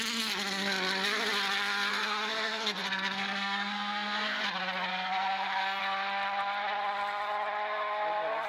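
Toyota Yaris WRC rally car's turbocharged 1.6-litre four-cylinder engine at full throttle as the car passes close and pulls away, its note dropping as it goes by and then shifting in steps a few times as it accelerates.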